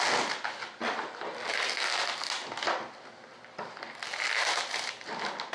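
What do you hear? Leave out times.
Aluminium foil crinkling in irregular bursts as it is handled and pulled back from a fresh carbon-fibre layup.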